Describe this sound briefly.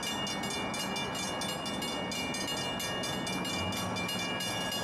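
Commuter train at a station, a low rumble throughout.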